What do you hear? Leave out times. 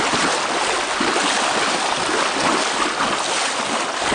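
Steady rush and splash of whitewater through small river rapids, heard close up from an inflatable boat riding through them.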